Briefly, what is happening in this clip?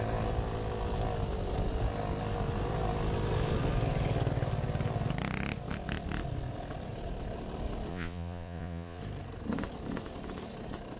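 Yamaha dirt bike engine running under the rider, revving up and falling back again and again as the throttle is worked over rough trail.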